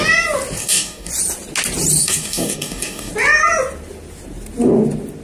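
A cat meowing twice, each meow a short call rising and falling in pitch. There are a few sharp clicks between the two meows.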